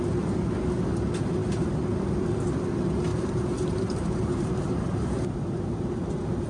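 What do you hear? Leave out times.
Steady cabin noise of a Boeing 737-900 airliner in flight.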